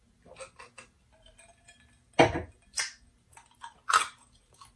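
Close-miked mouth sounds of a person eating and drinking: sipping, swallowing and chewing. They come as a string of short, separate sounds with small wet clicks, and the loudest comes about two and a half seconds in.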